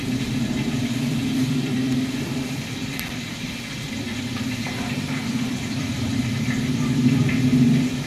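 A steady low mechanical hum, like a motor or engine running, with one click about three seconds in.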